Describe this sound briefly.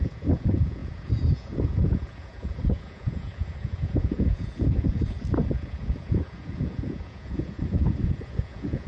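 Wind buffeting the microphone in irregular low gusts while riding along a road.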